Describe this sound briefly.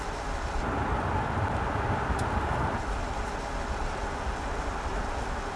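Mercedes-Benz GLC F-Cell hydrogen fuel-cell SUV driving on a road: steady tyre and wind noise.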